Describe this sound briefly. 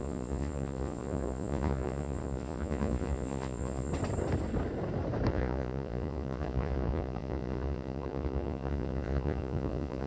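Passenger train running at speed, heard through an open coach door: steady wheel-on-rail noise with occasional clacks from the rail joints.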